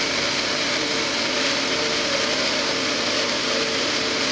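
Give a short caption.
Upholstery extraction machine's vacuum motor running with a steady tone, its plastic suction nozzle drawn over the sofa fabric.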